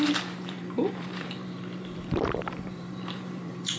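Someone sipping iced coffee through a plastic straw: one short, loud sip about midway and a brief sharp slurp near the end, over a steady low hum.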